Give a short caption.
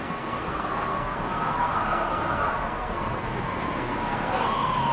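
City street ambience: a steady rumble of traffic with distant sirens wailing up and down, at times two crossing each other.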